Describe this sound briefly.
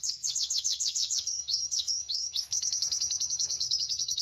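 A small songbird singing loudly in long phrases of very rapid, high trills and chatter.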